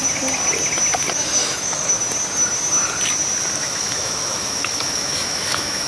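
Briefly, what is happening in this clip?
Steady, high-pitched drone of insects calling without a break, with a few light clicks scattered over it.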